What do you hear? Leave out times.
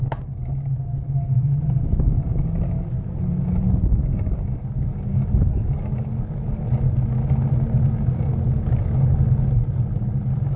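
Bicycle rolling over an asphalt road, heard through a camera mounted low beside the wheel: a steady low rumble, with a few sharp knocks from bumps.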